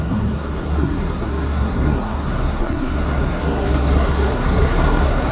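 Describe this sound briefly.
Pindad Anoa 6x6 armoured personnel carrier under way, heard from inside its troop compartment.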